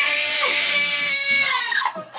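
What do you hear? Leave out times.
Infant crying loudly in long, wavering wails.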